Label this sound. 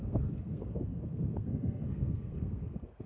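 birds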